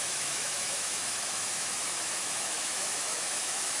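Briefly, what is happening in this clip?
Large ornamental fountain's jets splashing down into its basin: a steady, even rush of falling water.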